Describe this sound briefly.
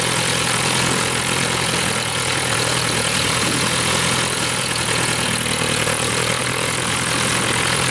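Beagle Pup light aircraft's piston engine and propeller idling steadily on the ground.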